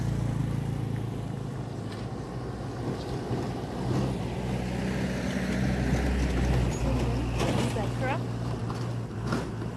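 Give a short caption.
Engines of road traffic driving past on a dirt road.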